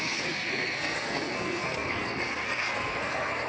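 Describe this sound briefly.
Steady jet engine noise from Blue Angels F/A-18 Hornets flying overhead.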